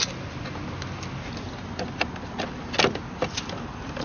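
Scattered light plastic clicks and taps as fingers work the loose side-mirror glass and its heater-wire connectors behind it, the strongest click about three seconds in.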